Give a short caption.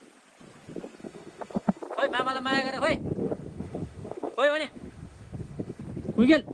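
A high voice calls out several times in drawn-out, wavering cries.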